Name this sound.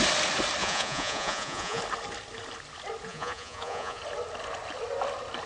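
dog splash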